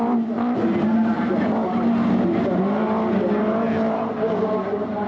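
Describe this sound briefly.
Several autograss racing cars' engines running hard together, their pitches rising and falling and overlapping as the pack laps a dirt oval.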